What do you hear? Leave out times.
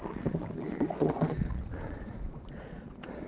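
Rushing river water with a few knocks and one sharp click as the paddles are lifted out of a kayak.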